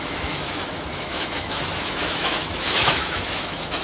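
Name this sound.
fabric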